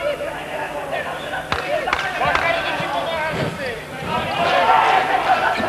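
A handball bouncing a few times on the wooden court floor while several voices of players and spectators shout throughout.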